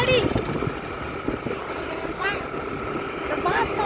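Two-wheeler engine running and wind rushing past while riding, with a few brief voices.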